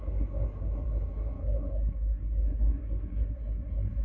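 A single long held call or note, steady in pitch after a short rise, carrying for about two seconds before it stops, over a constant low rumble. A fainter, lower call follows near the end.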